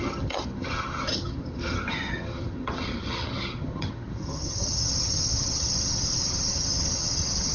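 Ceramic dishes clink together twice right at the start, with a brief ringing, and there is another knock about half a second in. A faint murmur follows. From about four and a half seconds in, a steady high-pitched insect drone comes from trees.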